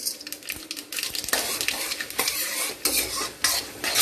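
Steel ladle stirring and scraping around a stainless steel kadai, metal on metal, while mustard seeds, urad dal and chana dal sizzle in hot oil for a tempering. The scrapes come again and again over the steady sizzle.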